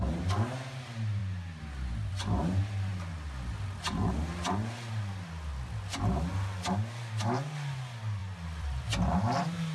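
Mitsubishi Lancer's four-cylinder MIVEC engine, fitted with an aftermarket cold air intake and cat-back exhaust, blipped from idle about six times, roughly every one to two seconds, each rev rising and dropping back quickly.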